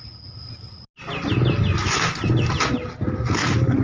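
An Asian elephant handling banana leaves with its trunk: loud leaf rustles at about two seconds and again at three and a half seconds, with small bird chirps in between. In the first second a faint steady insect whine stops suddenly.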